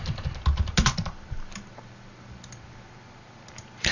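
Computer keyboard keystrokes and clicks: a quick run of taps in the first second or two, then a couple of faint single clicks.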